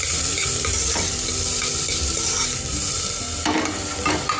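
Chopped onions sizzling in hot ghee in a pressure cooker, stirred with a steel ladle that ticks and scrapes against the pot, with two sharper knocks of the ladle near the end.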